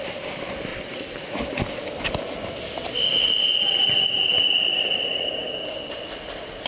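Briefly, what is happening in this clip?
Sharp knocks and clicks of a GoPro HD Hero camera being handled and refitted to its mount.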